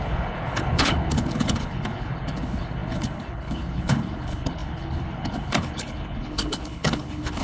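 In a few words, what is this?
power tool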